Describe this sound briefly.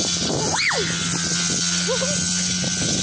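Dirt bike engine running at a steady pitch in the distance.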